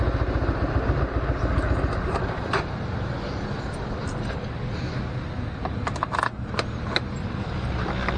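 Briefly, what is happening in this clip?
A Honda motorcycle's engine idling with an even low pulse.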